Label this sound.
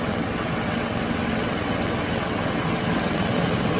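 miniature train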